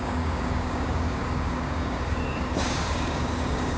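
Diesel multiple unit standing at a platform with its doors open, its engine running with a steady low hum. About three seconds in, a sudden hiss of air starts and carries on.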